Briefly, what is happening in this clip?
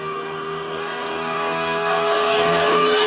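Honda XRM single-cylinder four-stroke underbone motorcycle, tuned for racing, riding past at speed.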